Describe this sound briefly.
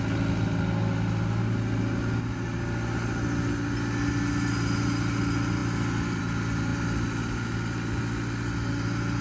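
John Deere 6320's 4.5 L four-cylinder turbo diesel idling steadily.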